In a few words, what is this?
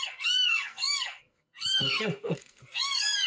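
kitten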